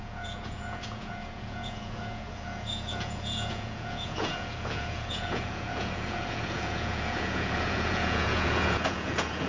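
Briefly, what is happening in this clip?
Shimabara Railway diesel railcar passing.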